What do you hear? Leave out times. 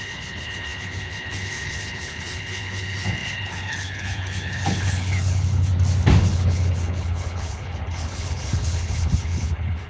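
Hand rubbing of a garden tractor's painted sheet-metal hood with a pad, a fast, steady scrubbing of short strokes.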